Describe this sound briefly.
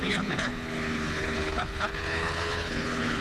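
2021 Ducati Panigale V4 SP's 1103 cc Desmosedici Stradale V4 engine on stock factory tuning, ridden hard.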